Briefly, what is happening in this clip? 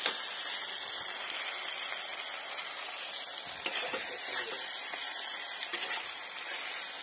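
Food frying in an iron kadai with a steady sizzle, and a metal spatula scraping and clacking against the pan as it is stirred, giving a handful of sharp knocks.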